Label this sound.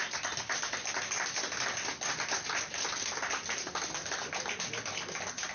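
applause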